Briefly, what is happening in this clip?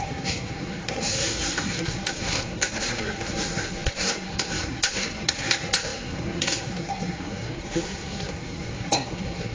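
Aluminium pressure cooker on a gas stove.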